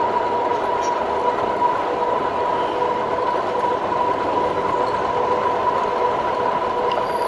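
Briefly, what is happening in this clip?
RadMini Step-Thru electric fat-tyre bike cruising at about 22 mph: steady rolling road and wind noise with a constant high whine.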